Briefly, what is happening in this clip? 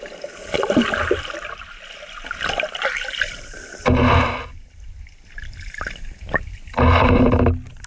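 Muffled underwater water noise as the submerged camera is carried through the sea.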